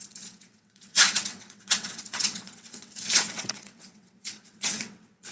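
Foil Pokémon booster pack being torn open and crinkled by hand, heard as a series of short rustling bursts, the loudest about a second in.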